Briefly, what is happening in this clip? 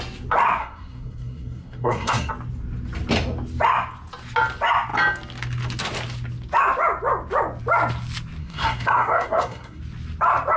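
Small pet dogs barking again and again in short bursts, over a steady low hum.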